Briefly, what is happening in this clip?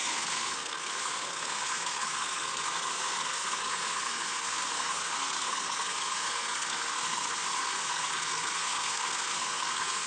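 Kitchen faucet spraying water steadily onto a parrot and into a stainless steel sink, an even hiss that holds level throughout.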